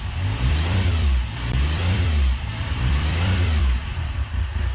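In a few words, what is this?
motorcycle engine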